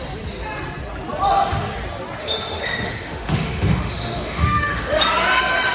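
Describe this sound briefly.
A basketball being dribbled on a hardwood gym floor, with repeated thumps, while sneakers squeak in short high chirps.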